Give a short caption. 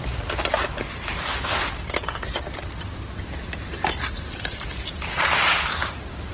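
Dry pine needles rustling and crackling as a tinder bundle is worked by hand, with scattered light clicks of handling.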